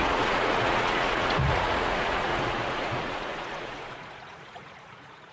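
Running water of a small creek, a steady rush that fades out over the second half, with a soft low thump about one and a half seconds in.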